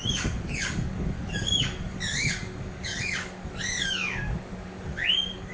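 Indian ringneck parakeet calling: a quick series of short, high calls, each rising and then falling in pitch, over a steady low background rumble.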